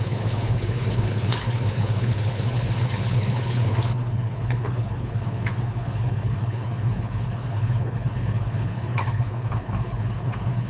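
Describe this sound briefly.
A steady low mechanical hum runs throughout.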